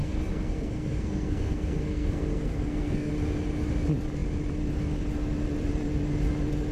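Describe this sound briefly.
Sport motorcycle engine running at a steady cruise.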